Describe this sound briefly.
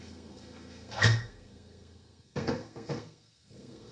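A few knocks and bumps of things being handled.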